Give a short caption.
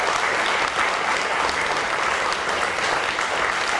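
The last cello note fades into a brief hush.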